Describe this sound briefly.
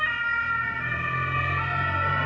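Several two-tone emergency-vehicle sirens sounding at once, their notes stepping up and down out of step with each other, over the low rumble of vehicle engines.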